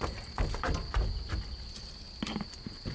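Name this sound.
nest box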